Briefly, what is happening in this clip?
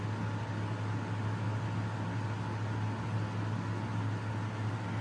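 Steady hum and whir of an electric box fan running. Faint chewing of a rubber Kong toy by a husky puppy comes through now and then.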